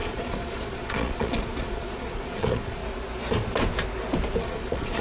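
Radio chassis being slid back into its wooden cabinet: a handful of irregular knocks and scrapes of metal against wood, the loudest a sharp knock about three-quarters of the way through.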